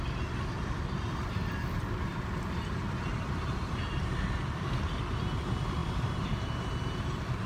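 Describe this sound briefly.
Steady road and wind noise inside a moving car's cabin, loud and even, heaviest in the low rumble.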